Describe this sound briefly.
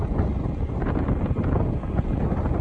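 Wind buffeting the microphone in heavy gusts over the International Durastar bucket truck's diesel engine running with the PTO engaged to drive the boom hydraulics.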